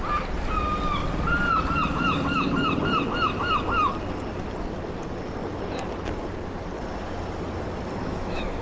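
A gull calling: a quick run of about nine hooked, repeated notes over the first four seconds, then only a steady hiss with a single sharp click about six seconds in.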